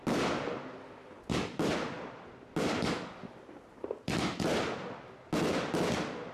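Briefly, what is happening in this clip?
A 36-shot consumer firework battery (cake) firing silver kamuro shells.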